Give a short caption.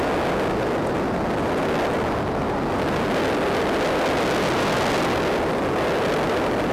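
Heavy wind rushing and buffeting over the camera microphone in flight: a loud, steady rush with no engine note.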